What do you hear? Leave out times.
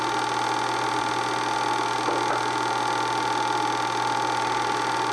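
Movie projector running: a steady mechanical whirr with a constant high-pitched whine, unchanging throughout.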